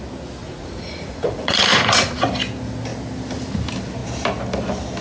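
Small objects being handled on a desk: one short clatter about one and a half seconds in, then a few light ticks.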